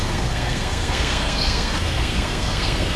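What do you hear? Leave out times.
Roosters crowing.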